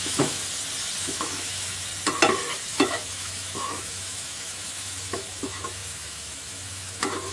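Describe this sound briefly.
Chopped tomatoes sizzling in hot oil and onion masala in a non-stick pan.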